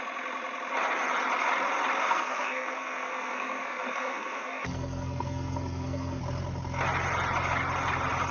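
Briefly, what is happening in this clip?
Dubbed-in heavy-machine engine sound running steadily.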